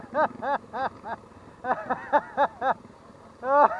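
A man laughing in three runs of short, quick "ha" notes, each note rising and falling in pitch, about four a second.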